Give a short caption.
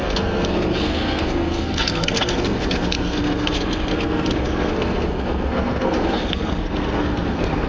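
Steady road noise inside a moving car, the engine and tyres running continuously at cruising speed.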